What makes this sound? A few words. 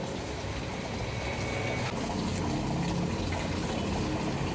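soil mixing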